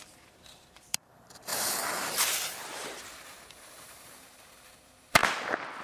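Small firecrackers (Pyro Cracker / China Cracker) going off: a faint crack about a second in, then one sharp, loud bang near the end. A couple of seconds of rushing noise follow the first crack.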